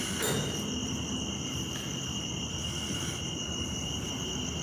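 Crickets chirping faintly and steadily, a thin high-pitched note over quiet background noise.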